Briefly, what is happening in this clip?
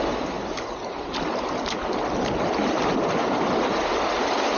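Small waves breaking and washing up a sandy beach.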